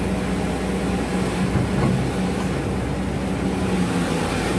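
Hydraulic excavator's diesel engine running steadily under working load, heard from the operator's cab as the bucket dumps soil into a dump truck and swings back. Its note shifts briefly about two seconds in.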